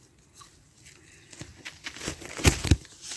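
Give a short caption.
Crackling and rustling of dry brush.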